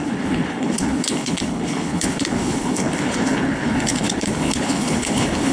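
Metal fishing pliers clicking and a crankbait's treble hooks clinking while the lure is worked out of a fish's mouth: scattered sharp metallic clicks over a low steady hum.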